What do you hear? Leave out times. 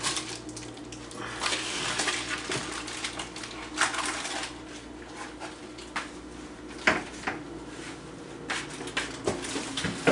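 Kitchen handling noise: a stainless steel mixing bowl and other kitchen items clinking and knocking on a wooden tabletop, irregular.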